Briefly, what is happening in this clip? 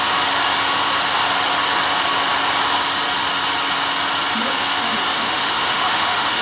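A few clicks and a knock as a plug goes into a wall outlet.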